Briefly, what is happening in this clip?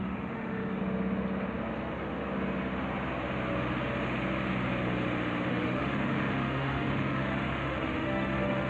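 Wheeled excavator's diesel engine running under load as it digs and swings.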